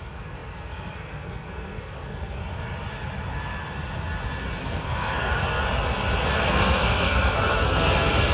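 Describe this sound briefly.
Jet engines of a Sichuan Airlines Airbus A330 at takeoff power during the takeoff roll.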